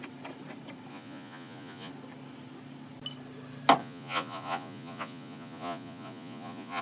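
Steel pipe clamps knocking and clicking against pine boards as they are laid across the panel and their jaws slid into place; a sharp knock about three and a half seconds in is the loudest, followed by a run of lighter clicks. A low steady hum runs underneath.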